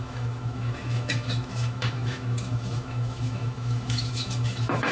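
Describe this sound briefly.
Plastic housing parts of a Canon XL2 camcorder being handled and fitted back together on a workbench: scattered light clicks and knocks.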